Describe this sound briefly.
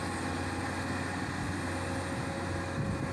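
Komatsu PC210 hydraulic excavator's diesel engine running steadily under load while it digs soil.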